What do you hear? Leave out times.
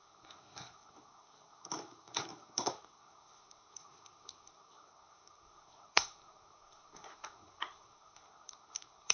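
K'nex plastic rods and connectors clicking and snapping together as they are pressed into place by hand: scattered sharp clicks.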